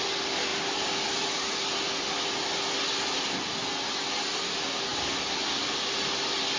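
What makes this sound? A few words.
industrial vacuum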